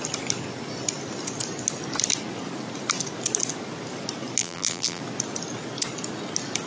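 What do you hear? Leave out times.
Steady low hiss of an outdoor night camera's microphone.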